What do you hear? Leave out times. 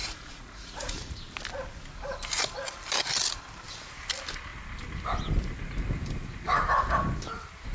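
Short-handled metal spade digging and scraping loose garden soil, with scattered sharp clicks and scrapes of the blade at irregular intervals.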